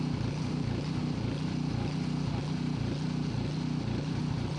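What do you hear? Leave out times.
A small engine running steadily at a constant speed with an even hum.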